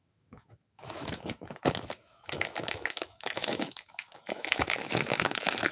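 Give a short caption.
Plastic wrapping of a gashapon figure crinkling and tearing as it is opened by hand.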